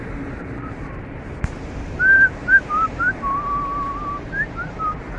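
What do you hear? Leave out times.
A person whistling a short tune through pursed lips: a run of quick notes sliding up and down.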